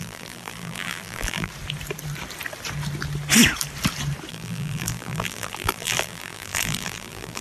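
Footsteps crunching through dry leaves and dead grass, irregular and uneven. One short, louder sharp sound stands out about three seconds in.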